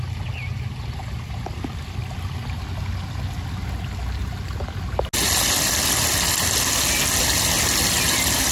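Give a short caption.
Water trickling and splashing steadily over rocks from a small garden-pond waterfall.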